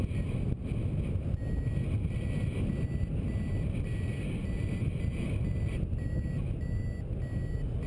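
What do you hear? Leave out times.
Wind rushing over the microphone in flight, with a paragliding variometer beeping.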